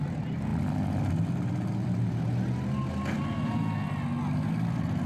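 Several demolition derby cars' engines running and revving together as they manoeuvre in the arena, with a sharp knock about three seconds in. Near the end, a wavering high-pitched whistle.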